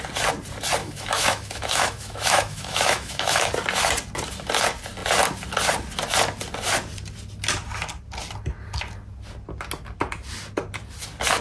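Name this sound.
banknotes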